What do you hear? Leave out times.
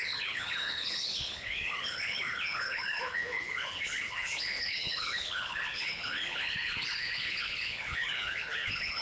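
Several caged white-rumped shamas singing at once in a contest: a dense, unbroken tangle of rapid whistles, chirps and trills.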